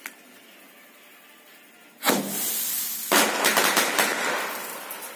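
Anil Star Twist seven-shot aerial firework going off: a shot launches with a sudden loud rush about two seconds in, and about a second later the shell bursts into a dense run of crackles that fades away.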